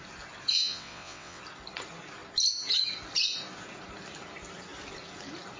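Lovebirds giving short, shrill chirps: one under a second in, then three in quick succession around the middle, with a single sharp click between them.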